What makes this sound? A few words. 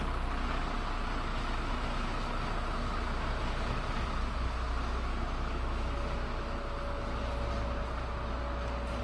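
engine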